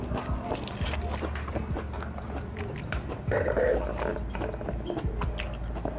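Close-miked wet chewing of a mouthful of shawarma wrap, with small clicks of the mouth. About three seconds in comes a louder, brief sip through a straw from a cup of yogurt shake.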